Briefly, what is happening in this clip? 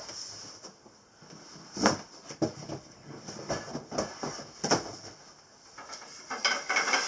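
Knocks, bumps and scrapes of a plastic storage box and bedroom furniture being handled and moved.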